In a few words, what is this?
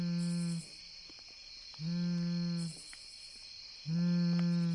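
buzzing tone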